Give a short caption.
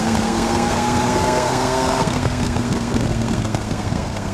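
Race car engine heard from on board while lapping a short oval.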